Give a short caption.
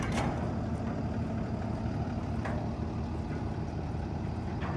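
Freightliner M2106 dump truck's diesel engine idling steadily.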